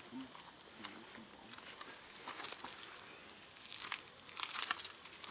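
A forest insect calling: a loud, unbroken, high-pitched whine that cuts in abruptly. Light ticks and rustles of movement on leaf litter come through underneath.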